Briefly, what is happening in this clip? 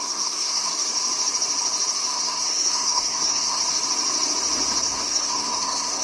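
Steady insect chorus: a continuous high-pitched drone that does not break or change, with a fainter wavering tone lower down and a few faint ticks.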